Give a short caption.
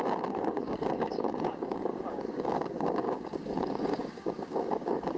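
Indistinct chatter of a small group of people talking over one another, with no pauses, over steady outdoor background noise.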